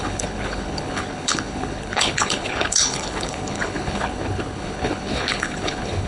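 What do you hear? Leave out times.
Close-miked eating sounds: irregular wet mouth clicks and smacks from chewing grilled mackerel and fufu.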